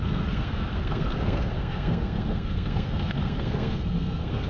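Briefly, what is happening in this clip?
Steady wind rush on the microphone of a camera riding along on a moving gravel bike, a deep, even rumble without a break.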